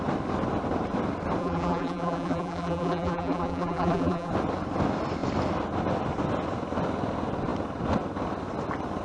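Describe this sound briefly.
Steady engine and road noise of a vehicle on the move, slowly growing a little louder through the stretch.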